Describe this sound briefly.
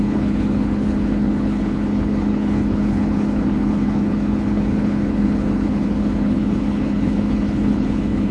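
Sumitomo SP-110 crawler pile driver's diesel engine running steadily at working speed as the machine lowers its leader mast.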